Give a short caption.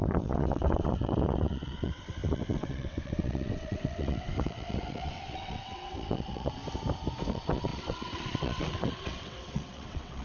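Meitetsu 3100 and 3500 series electric train pulling away.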